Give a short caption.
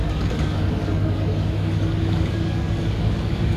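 Onboard sound of a MAN 18.240LF single-deck bus under way: its six-cylinder diesel engine runs steadily and the note rises and falls slowly with speed.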